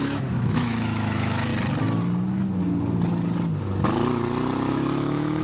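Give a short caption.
Car engines revving up and down as a Saturn and a Buick sedan ram each other, with crunching hits of metal as they collide.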